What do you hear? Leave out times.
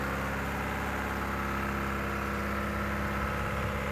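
John Deere farm tractor's engine running at a steady speed, turning a 35-kilowatt PTO-driven generator through its driveshaft to power the farm.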